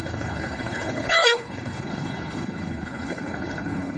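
A motorcycle running steadily on the road, engine and wind noise together, with one short, loud vehicle-horn toot about one and a half seconds in.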